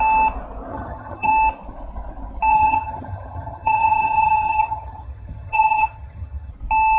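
Lenovo ThinkCentre desktop's internal speaker sounding a power-on beep pattern: three short beeps, one long beep, then two short beeps, all on the same steady tone. It is an error code from the startup self-test, signalling that the computer is failing to boot.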